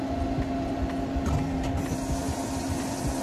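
CNC lathe running and cutting a workpiece: a steady machine hum with the hiss of the cut. A single sharp knock comes about a second in, and a brighter, higher hiss sets in about one and a half seconds in and holds.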